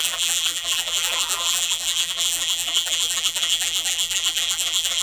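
Wire whisk beating a thin liquid mix in a stainless steel bowl, the wires clicking rapidly and evenly against the metal sides.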